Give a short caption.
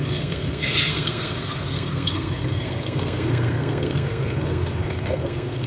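A duck egg frying in hot oil in a wok.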